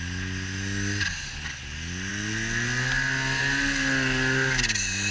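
Snowmobile engine revving as the sled ploughs through deep powder: the pitch drops about a second in, climbs to a high, held note, then falls away near the end before picking up again. A steady hiss of wind and snow rides over the engine.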